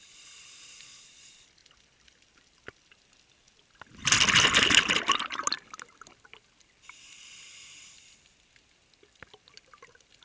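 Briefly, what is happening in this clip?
A scuba diver breathing through a regulator underwater: a quieter hiss on each inhale.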